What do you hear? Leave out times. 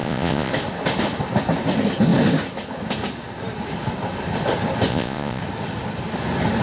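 LHB passenger coaches of an express train running at high speed, heard from an open coach doorway: a continuous loud rush of wheels on rails.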